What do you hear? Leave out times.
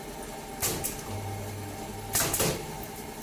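Pneumatic wire butt welding machine working through three weld cycles over a steady machine hum. Each cycle brings a sharp clack as the pneumatic clamp closes, a brief low electrical hum while the weld current flows, and a louder clunk with a burst of air as the cylinder releases.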